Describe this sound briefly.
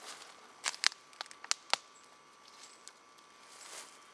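Footsteps through forest undergrowth.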